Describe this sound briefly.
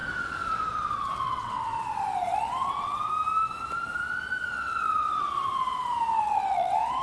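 A siren wailing.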